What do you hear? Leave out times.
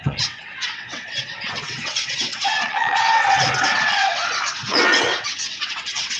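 A flock of zebra finches chattering with many short, quick chirps.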